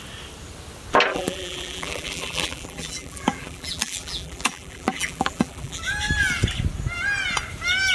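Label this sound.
meat cleaver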